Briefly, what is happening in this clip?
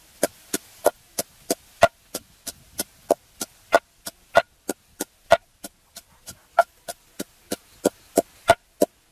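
Wooden pestle pounding sliced lemongrass and other aromatics in a large wooden mortar.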